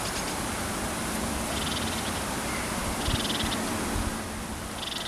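Short, high, rapid trills from a calling animal, repeating about every second and a half, over a faint steady outdoor hiss.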